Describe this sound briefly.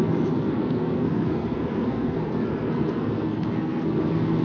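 Cabin noise of a BMW 220d xDrive Gran Coupe cruising at motorway speed: steady tyre and road rumble with the hum of its four-cylinder diesel, the hum shifting pitch a few times.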